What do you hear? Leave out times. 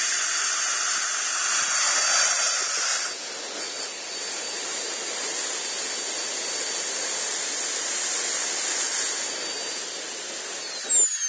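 Jetcat PTH-2 turboshaft engine and rotor drive of an RC turbine helicopter winding down on the ground.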